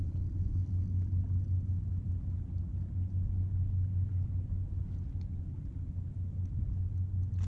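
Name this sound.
rumble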